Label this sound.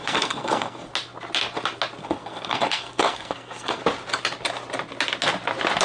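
plastic packaging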